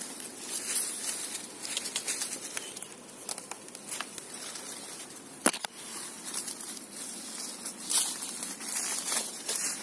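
Footsteps and brushing through dry bamboo leaf litter and undergrowth: irregular crunching and rustling, with one sharp crack about halfway through.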